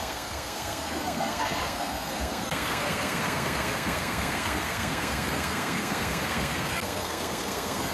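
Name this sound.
waterfall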